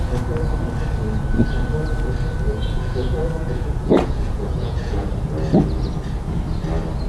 Wood St, Providence, RI, USA - Brass band playing down the street, Rhoda the puppy barking
Backyard ambience with Rhoda the puppy and a brass band playing down the street on this sunny spring Saturday afternoon. Some local car noise but it's a rare time when you can't clearly hear the nearby highway. A few loud, distorted dog barks in this recording, I don't think Rhoda liked the sousaphone very much. Recorded with Olympus LS-10 and LOM mikroUši